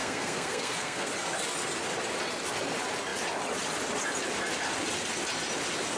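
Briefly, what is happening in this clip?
Loaded flatcars of a freight train rolling past close by: a steady rumble of steel wheels on rail with a continuous clickety-clack.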